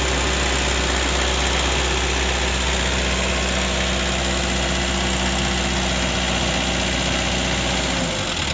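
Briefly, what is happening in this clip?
Mitsubishi L300 four-cylinder diesel engine idling with a steady diesel clatter, freshly started after a timing belt replacement.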